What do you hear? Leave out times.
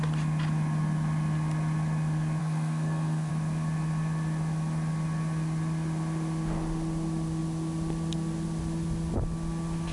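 Small outboard motor on a small fibreglass boat running at steady throttle, a steady drone that slowly fades as the boat moves away.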